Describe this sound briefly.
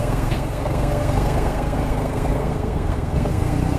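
Motorcycle engine running steadily while riding at road speed along a highway.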